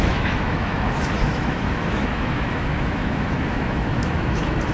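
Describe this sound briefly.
Strong wind buffeting the camera microphone, a steady low rumbling noise with a few faint ticks.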